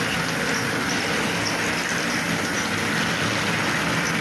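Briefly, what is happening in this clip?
Battery-powered Thomas & Friends TrackMaster toy engines running around plastic track, their small motors and wheels making a steady whirring rattle.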